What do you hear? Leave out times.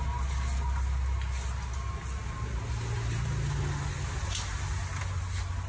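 Metal lathe running with a steady low hum during a trial cut with a freshly reground carbide turning insert.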